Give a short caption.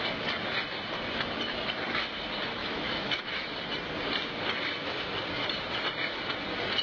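Glass bottle filling line running: a steady mechanical din from the conveyor and filler, with constant rapid clinking and knocking of glass bottles against each other and the machine.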